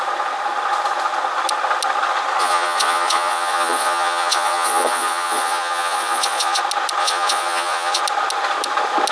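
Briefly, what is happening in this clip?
Computer mouse clicking in quick runs, sped up by fast-forwarding, as edges are picked one by one, over a faint steady hum.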